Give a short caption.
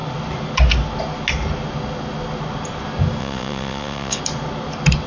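Computer mouse and keyboard clicks.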